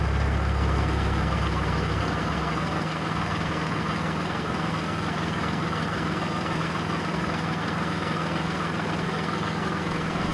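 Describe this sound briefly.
Heavy diesel truck engine sound running steadily.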